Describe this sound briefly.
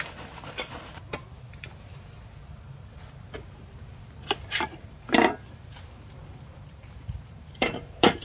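Insects chirring in two steady high tones.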